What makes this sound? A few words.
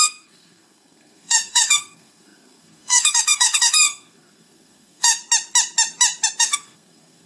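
squeaky toy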